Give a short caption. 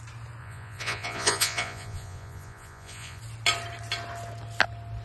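Black metal mesh gate clanking as it is swung and handled.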